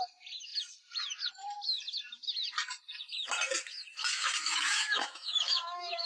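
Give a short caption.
Small birds chirping busily in quick, short, falling notes.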